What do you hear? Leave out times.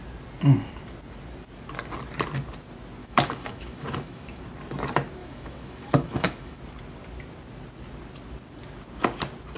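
A man chewing boiled seafood close to the microphone: wet mouth sounds with irregular sharp clicks and smacks between bites.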